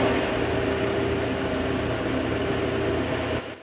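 Karaoke backing track's last held chord over a steady low drone, fading out near the end as the recording stops.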